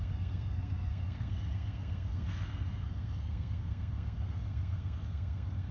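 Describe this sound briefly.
Freight train of covered hopper cars rolling past as it departs the yard: a steady low rumble of steel wheels on rail.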